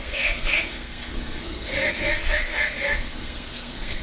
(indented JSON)
{
  "title": "TaoMi 綠屋民宿, Nantou County - Frogs sound",
  "date": "2015-04-28 23:32:00",
  "description": "Frogs sound, walking around at the Hostel",
  "latitude": "23.94",
  "longitude": "120.92",
  "altitude": "503",
  "timezone": "Asia/Taipei"
}